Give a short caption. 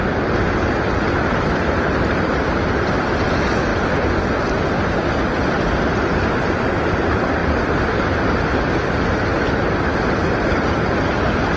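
Steady rush of fast-flowing canal water, with wind on the microphone.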